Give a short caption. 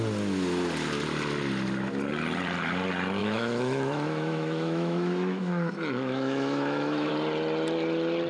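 Rally-prepared VW Golf engine revving hard and backing off over and over as it is driven at speed on a rally stage.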